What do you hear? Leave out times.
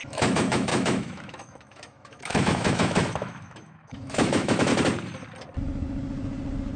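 NSV 12.7 mm heavy machine gun firing a series of short bursts of rapid shots, with gaps between them.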